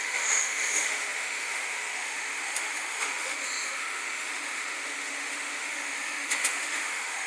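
Steady drone of a tractor's engine and drivetrain heard from inside the cab while it pulls a disc through a field, with a few light clicks or rattles about 0.5, 2.5 and 6.5 seconds in.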